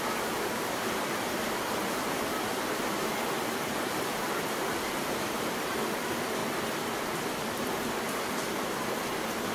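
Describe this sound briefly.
Heavy rain pouring down steadily, a dense even hiss.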